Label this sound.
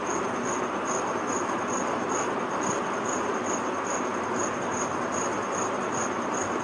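cricket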